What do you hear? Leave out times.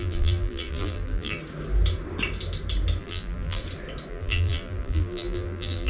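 Pots cooking on a gas stove: a steady hiss with many small crackles and ticks.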